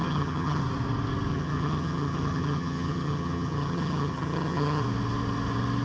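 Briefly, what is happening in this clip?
Kawasaki stand-up jet ski's engine running at speed, a steady drone that dips and rises in pitch a few times as the throttle shifts, over the rush of spray and wind.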